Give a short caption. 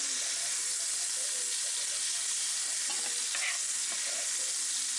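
Food sizzling steadily in a hot pan while a utensil stirs and scrapes against it, with an occasional clink.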